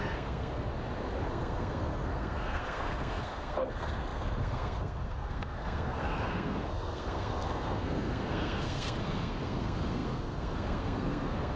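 Rough surf washing and breaking around the wader, with a steady low rumble of wind buffeting the camera microphone.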